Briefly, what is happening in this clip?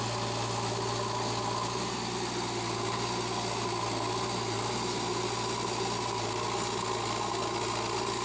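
JCB backhoe loader's diesel engine running steadily while the backhoe arm digs a trench.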